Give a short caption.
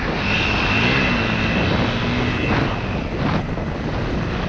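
Dirt bike engine running at riding speed along a trail, heard from a helmet-mounted camera.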